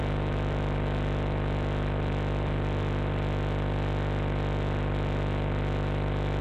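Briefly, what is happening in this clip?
FPV quadcopter's brushless motors idling at a steady pitch while the drone sits armed on the ground, a loud constant whine with no change in speed.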